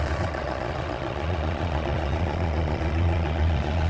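Excavator's diesel engine idling steadily.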